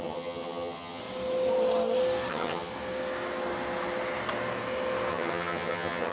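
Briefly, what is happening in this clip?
Upright vacuum cleaner running on thick shag carpet.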